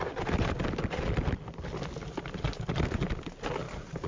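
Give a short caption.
Plastic ice-fishing sled dragged over crusted snow and through dry reeds, scraping and knocking unevenly, with footsteps crunching in the snow.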